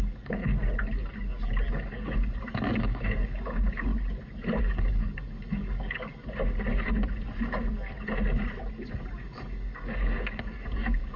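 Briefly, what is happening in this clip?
Choppy river water slapping and splashing against the hull of a small motorboat: irregular knocks and splashes over a low rumble.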